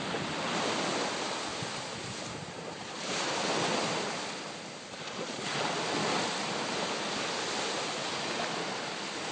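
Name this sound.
surf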